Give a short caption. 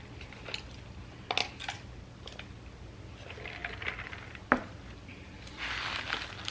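Soft handling and eating noises over a low steady hum: paper rustling as a burger wrapper and napkins are handled, with scattered small clicks.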